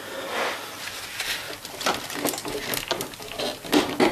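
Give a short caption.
Irregular clatter, rattles and knocks of parts being handled and worked loose in a Subaru WRX engine bay as the intake manifold comes off.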